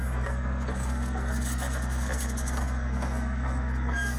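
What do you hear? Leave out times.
Hyundai R55-7A mini excavator's diesel engine running steadily while the boom and arm are worked, with small clanks and rattles throughout.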